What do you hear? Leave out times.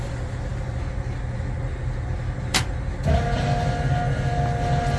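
Engine of a Bombardier snowmobile running on a Holley Sniper EFI setup, a steady low rumble.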